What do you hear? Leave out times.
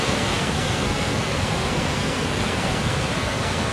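Sea waves washing up over sand and rocks at the shoreline.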